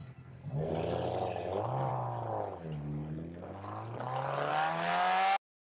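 Sport motorcycle's inline-four engine pulling away from a stop, with wind rushing over the helmet microphone: the revs climb, ease off and fall for a moment, then climb steadily again before the sound cuts off abruptly near the end.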